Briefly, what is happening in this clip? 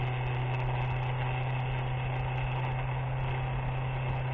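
Motorcycle engine running at a steady pitch during a ride, a strong unchanging low hum that holds for the whole stretch.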